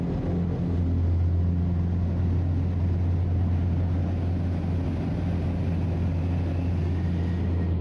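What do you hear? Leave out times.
Engine and propeller of a light single-engine propeller aircraft droning steadily, heard from inside the cockpit.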